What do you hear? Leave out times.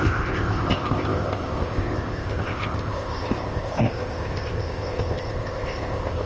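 A car passing at a distance, heard as a steady low rumble.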